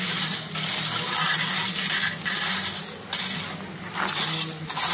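Loose gravel crunching and clinking as a rake is dragged through it and feet step on it, in an irregular run of small scrapes.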